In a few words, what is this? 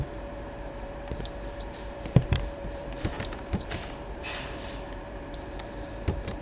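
clicks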